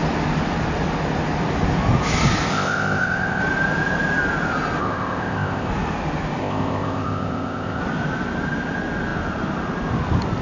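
A distant emergency-vehicle siren wailing in two slow rise-and-fall sweeps over steady station and traffic rumble, with a brief hiss about one and a half seconds in.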